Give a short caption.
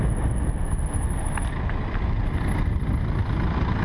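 Steady wind rush and road noise on the microphone of a rider moving along a road, loud and unbroken, heaviest in the low rumble.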